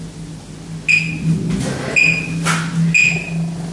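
Workout interval timer sounding three short beeps about a second apart, each ringing briefly and fading: a countdown to the start of the next timed hold.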